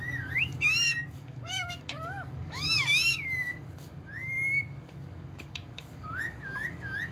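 Indian ringneck parakeet whistling and calling: a string of rising and falling whistled notes and arching calls, ending in a quick run of four or five short rising whistles.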